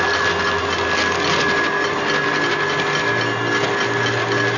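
Tilt-head stand mixer running at high speed, its whisk beating egg yolks and sugar into a sabayon: a steady motor whir with a high steady tone. A faint tap about a second in.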